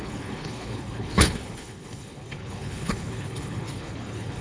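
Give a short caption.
Metal latch handles on a rooftop HVAC unit's access door being worked.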